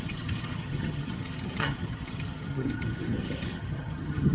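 Crickets trilling steadily in a high continuous tone, with a sharp click a little under two seconds in and a low thump near the end.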